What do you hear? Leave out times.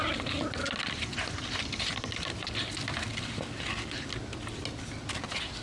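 A cardboard construction tube scraping and crinkling on dirt as a Border Terrier puppy noses, pushes and mouths at it: irregular scratchy rustling with many small clicks, coming in uneven spells.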